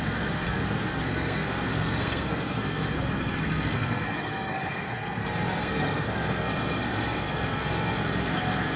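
Steady low rumbling background noise, even throughout, with a few faint ticks.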